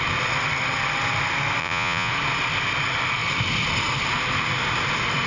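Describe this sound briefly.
Heavy wind rush over a helmet-mounted camera on a Yamaha YZF-R6 sportbike at highway speed, with the bike's inline-four engine note underneath.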